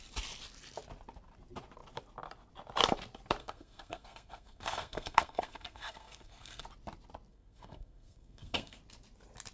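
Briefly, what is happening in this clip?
Hands opening a cardboard Panini Mosaic basketball blaster box and tearing open its foil trading-card packs: cardboard tearing, foil wrappers crinkling, and irregular sharp snaps and rustles.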